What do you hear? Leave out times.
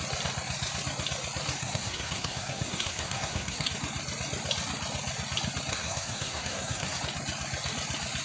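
Tubewell pump engine running steadily with a rapid, even low thudding, over the constant rush of water pouring from the outlet pipe and splashing onto the bed.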